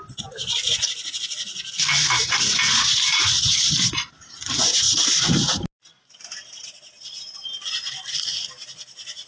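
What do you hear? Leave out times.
Hand sanding of a truck's steel body panels: quick, irregular scratching strokes of abrasive rubbed over painted metal.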